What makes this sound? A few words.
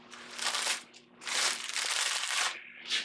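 handling noise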